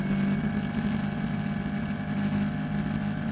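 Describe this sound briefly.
600 cc supersport race motorcycle engine heard from its onboard camera at speed.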